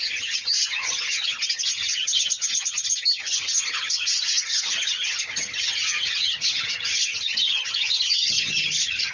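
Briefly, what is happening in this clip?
A flock of budgerigars chattering and warbling together without pause, a dense mass of overlapping chirps and squawks.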